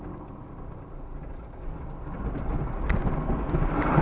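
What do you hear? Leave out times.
Jeep Wrangler JK driving through a flooded creek crossing: a steady engine rumble.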